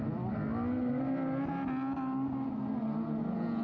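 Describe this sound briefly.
Autocross cars' engines revving hard through a dirt corner, several at once.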